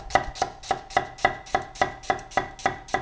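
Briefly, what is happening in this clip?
Chef's knife chopping a white onion on a wooden cutting board.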